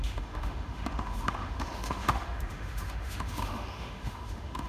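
A rubber handball being played in a rally: irregular sharp slaps as the ball is struck by hand and smacks off the concrete wall and court, the loudest a little past two seconds in, over a steady low rumble.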